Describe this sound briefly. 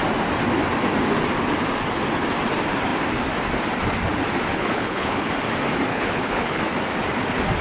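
Waterfall in heavy flow after strong rain: a steady, powerful rush of falling water.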